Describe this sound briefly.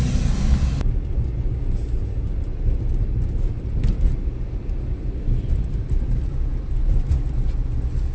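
A car being driven, heard from inside the cabin: a steady low engine and road rumble.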